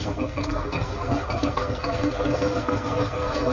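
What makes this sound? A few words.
pouring fuel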